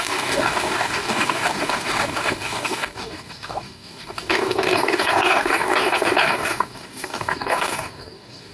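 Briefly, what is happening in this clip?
Shallow water splashing, sloshing and trickling as a man wades and moves a wooden boat through it.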